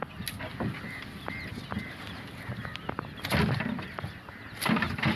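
A gill net and fish being handled in a canoe: a run of small clicks and knocks, with louder thumps and rustling of net about three and a half and four and a half seconds in.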